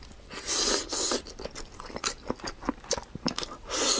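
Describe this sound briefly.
Close-miked eating of spicy Buldak-style fire noodles and glazed chicken wings.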